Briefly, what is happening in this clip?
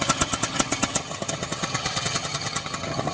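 Paramotor engine and propeller running at idle with a rapid, sharp pulsing beat.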